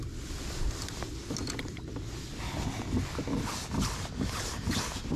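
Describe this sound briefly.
Handling of a baitcasting rod and reel on a kayak: irregular clicks and knocks over a steady low rumble.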